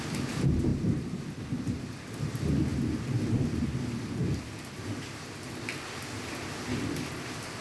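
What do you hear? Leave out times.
Steady rain falling on leaves and wet ground.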